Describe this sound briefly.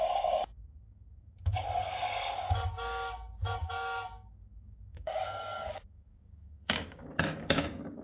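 Glass marbles running through a wooden marble run.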